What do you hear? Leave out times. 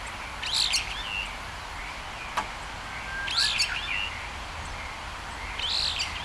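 Brown-eared bulbul calling.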